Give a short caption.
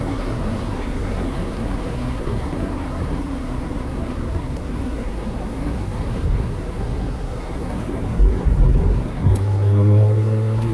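2001 Mazda MX-5 1.8's four-cylinder engine running at moderate revs, its note stepping up and down in pitch, over a steady rush of wind and road noise.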